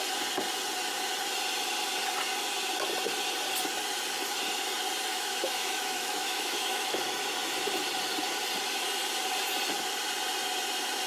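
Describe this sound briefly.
A steady mechanical whir and hiss with a constant hum running under it, broken by a few short light knocks.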